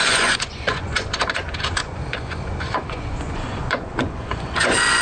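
Cordless drill-driver with a hex bit spinning a steel dress-up bolt in: a short run at the start and another near the end, with sharp metallic clicks of the bit, bolts and washers being handled in between.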